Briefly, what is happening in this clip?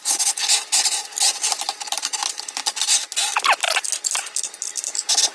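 Hand assembly of an aluminium extrusion frame: an Allen key and small metal parts clicking, scraping and rattling at irregular intervals as screws are turned.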